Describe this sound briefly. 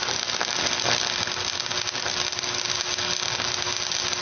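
Stick arc welding on a steel pipe post.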